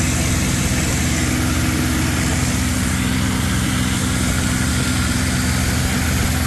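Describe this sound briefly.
Engine and propeller of a small aircraft in flight, heard inside the cockpit: a steady, loud drone with rushing air over it, the tone shifting slightly a few times.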